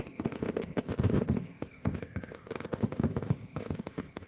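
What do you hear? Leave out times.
Fireworks display: dense, overlapping bangs and crackling from many shells bursting at once.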